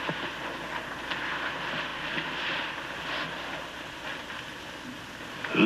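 Steady rushing of wind and rain from a night storm, with a louder wavering sound rising right at the end.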